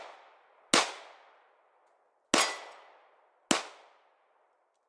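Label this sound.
pistol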